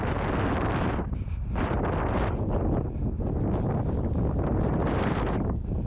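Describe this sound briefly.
Strong wind buffeting a body-worn action camera's microphone.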